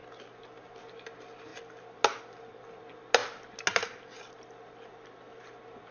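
A person eating close to the microphone: chewing, with a few sharp clicks of a metal spoon scooping chana masala off a plate, three of them between about one and a half and three and a half seconds in, over a faint steady hum.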